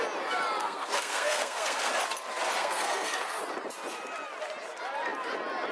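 Large outdoor crowd cheering and shouting, many voices overlapping, with high shouts rising and falling throughout.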